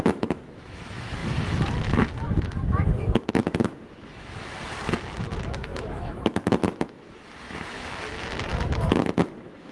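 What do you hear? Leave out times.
Fireworks going off in quick succession.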